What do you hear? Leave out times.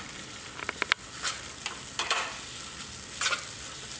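Noodles in sauce sizzling in a hot nonstick frying pan while a spatula stirs and tosses them, with irregular scrapes and clicks of the spatula against the pan over a steady frying hiss.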